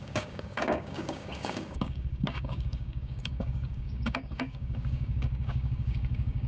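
Hands squishing and slapping raw chicken pieces in thick red masala paste on a steel plate, making a run of short wet squelches and clicks. About one and a half seconds in, a steady low rumble starts underneath.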